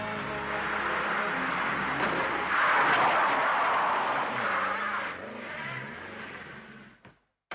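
Renault 5 Turbo rally car's turbocharged four-cylinder engine revving as the car is driven hard through a corner, with a loud surge of tyre noise about three seconds in. The engine eases off after about five seconds and fades out, followed by two short clicks near the end.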